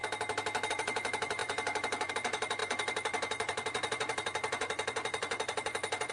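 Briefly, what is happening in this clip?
Vermeer PD10 pile driver's hydraulic hammer pounding a steel post into the ground, with rapid, steady blows and a metallic ringing over them.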